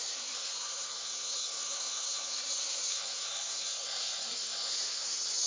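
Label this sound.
belt sander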